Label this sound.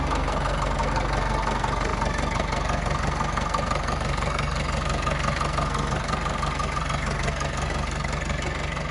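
tractor engine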